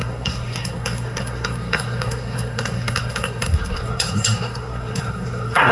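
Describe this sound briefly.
Chopsticks stirring and tapping in a ceramic bowl as pickled carrot is mixed into wet shrimp paste: a run of light clicks.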